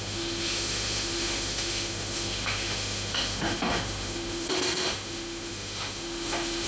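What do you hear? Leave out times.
Sea bass fillets sizzling steadily as they pan-fry in a frying pan, over a steady hum.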